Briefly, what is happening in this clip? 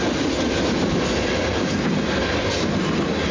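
Freight train of coal hopper cars rolling past close by: a steady loud rumble of steel wheels, with rhythmic clickety-clack as the wheel sets pass over the rail joints.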